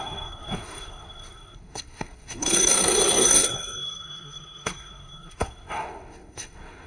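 Old-fashioned telephone bell ringing: the end of one ring fades at the start, and a second ring of about a second comes about two and a half seconds in. A few soft knocks follow near the end.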